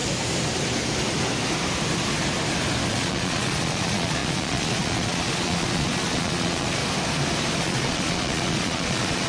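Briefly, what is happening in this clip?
Waterfall: falling water making a steady, even rush of noise with no breaks.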